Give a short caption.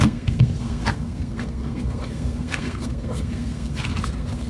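Cloud slime being stretched and squeezed by hand, giving faint scattered crackles and soft squishes.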